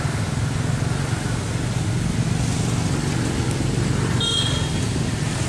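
Steady low rumble of a motor engine running nearby, with a brief high-pitched chirp about four seconds in.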